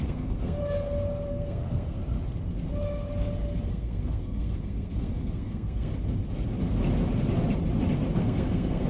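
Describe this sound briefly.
Historic tram running along city tracks, heard from inside its wooden car: a steady rumble of wheels and motor with scattered knocks over the rails, and a few short high tones now and then.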